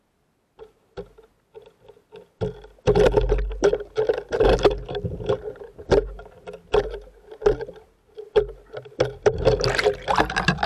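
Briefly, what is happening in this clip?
Underwater sound picked up by a submerged camera.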